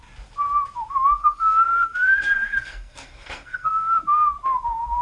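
A person whistling a slow, wandering tune. Single notes slide up to a long held high note and drift back down near the end. A couple of faint clicks come a little after three seconds in.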